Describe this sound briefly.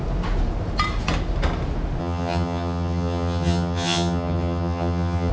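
Scattered knocks and clinks of a plate and hands working in a steel tray of flour as seafood is dredged for frying, over a steady low kitchen rumble.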